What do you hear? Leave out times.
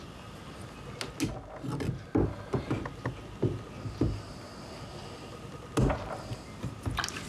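Stanley 71 router plane cutter being honed on a water stone.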